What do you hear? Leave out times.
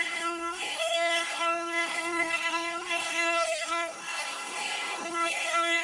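Multi-head CNC wood carving machine running: its router spindles whine at one steady high pitch while the bits cut the wooden blanks, with uneven cutting noise over the whine.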